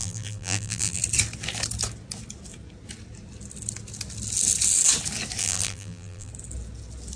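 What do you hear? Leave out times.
A snap-off utility knife blade scraping and shaving a bar of soap, in a series of short, scratchy, crunching strokes with quiet pauses between them.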